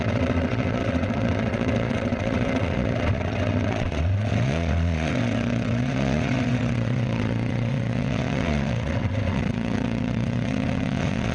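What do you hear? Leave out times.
Yamaha WR250R's single-cylinder four-stroke engine running under way, its pitch climbing and falling with the throttle and dropping sharply a few times at shifts. Wind noise and rattle come through the handlebar-mounted camera.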